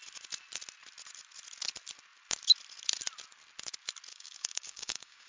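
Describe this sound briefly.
Scattered light clicks, taps and scratches of wooden chair parts being handled and fitted by hand.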